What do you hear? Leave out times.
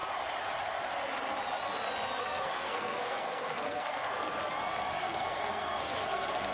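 Stadium crowd noise after a touchdown.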